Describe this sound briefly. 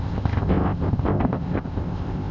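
Wind rushing over the microphone of a cyclist descending a mountain road at speed, a loud steady roar with a few brief knocks.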